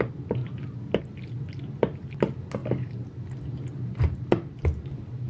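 Metal spoon scooping pasta shells in tomato sauce from a pot into a plastic bowl: about a dozen sharp, irregular clinks and taps with wet squishing, over a steady low hum.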